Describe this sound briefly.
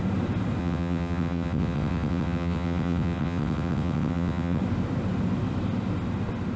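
Boeing P-8A Poseidon's twin CFM56-7B turbofans running at taxi power as the aircraft rolls past, a steady low rumble.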